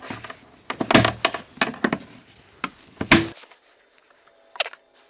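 Blum clip-top straight-arm hinges snapping onto their stamped-steel mounting plates on a cabinet side: sharp clicks and knocks, loudest about a second in and again about three seconds in. A short falling squeak follows near the end.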